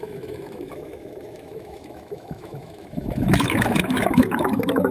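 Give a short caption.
Scuba diver's exhaled bubbles rushing and gurgling from a regulator close to the microphone, heard underwater. There are two loud bursts.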